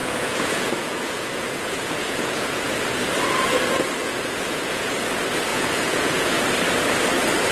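Steady, loud rushing noise with an even grainy texture.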